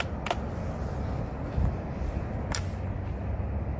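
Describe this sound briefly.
Wind buffeting the microphone as a low rumble, with a few sharp clicks.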